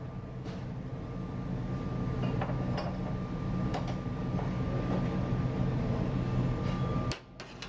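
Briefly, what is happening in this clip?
Worcestershire-based sauce boiling hard in a black steel skillet on a gas burner: a dense, steady bubbling sizzle over a low hum.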